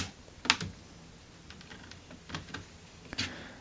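Plastic pry pick working along the seam of a laptop's plastic bottom cover, with a few faint, scattered clicks as the cover's snap clips come loose.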